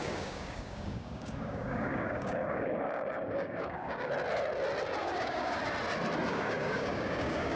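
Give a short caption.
McDonnell F-4C Phantom II's twin J79 turbojets in a loud flyby.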